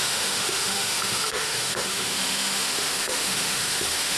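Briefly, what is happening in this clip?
Bacon bits sizzling in their own rendered fat in a stainless steel pot, stirred steadily with a wooden spatula. The spatula scrapes the pot and knocks against it in frequent sharp clicks.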